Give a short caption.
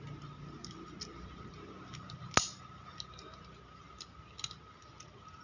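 Scattered light clicks and ticks of small tools and carburettor parts being handled while the carb top is being taken off.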